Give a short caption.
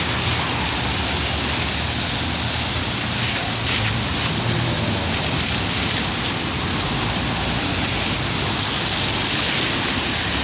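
Steady rain falling on wet paving during a summer shower.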